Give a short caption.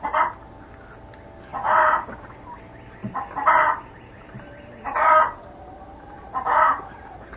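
A chicken calling over and over.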